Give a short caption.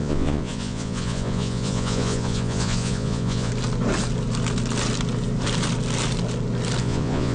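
Steady low hum of food-trailer kitchen equipment under a series of scattered knocks and clatter from a stainless fridge door and utensils, with a plastic bag of sausages crinkling as it is handled.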